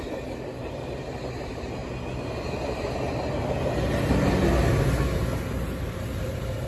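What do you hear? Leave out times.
Caltrain diesel commuter trains.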